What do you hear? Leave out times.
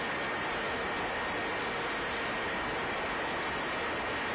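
BMW S1000RR inline-four sport bike at high speed: loud, steady wind rush over the microphone with a constant engine whine held at steady revs.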